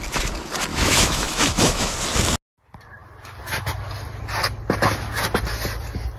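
Crunching and rustling of snow and gear being handled, cut off abruptly; after a short gap, a steady low hum with scattered light clicks and taps.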